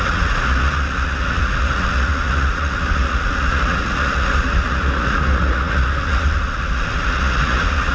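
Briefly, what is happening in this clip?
Steady wind rush over a helmet-mounted camera with a motorcycle's engine and tyre noise underneath, riding at a constant speed: a loud, unchanging rush with a deep low rumble.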